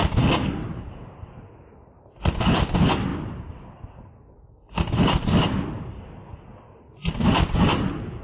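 Vulkan-M bullpup AK-pattern rifle firing four short strings of rapid shots, about two and a half seconds apart, each string trailing off in a long echo.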